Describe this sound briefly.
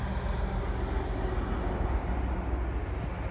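Diesel locomotive hauling a passenger train past.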